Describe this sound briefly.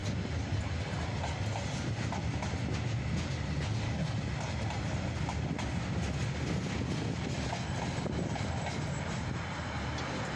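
KiwiRail freight wagons loaded with open-top bulk containers rolling past at close range: a steady rumble of steel wheels on rail, with scattered clicks as the wheels cross rail joints.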